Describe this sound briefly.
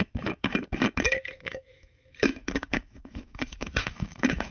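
A container lid being handled and worked open.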